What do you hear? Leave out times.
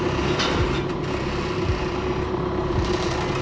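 Linde H35 forklift's engine running.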